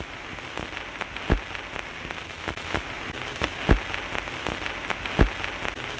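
Vinyl record surface noise between tracks: a steady soft crackle and hiss with scattered clicks and several louder pops.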